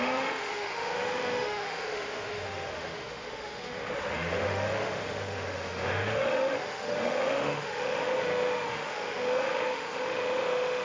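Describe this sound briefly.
Off-road buggy's engine revving again and again.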